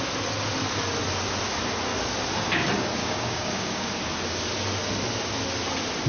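Steady rushing background noise with a low hum underneath, and a soft thump near the end.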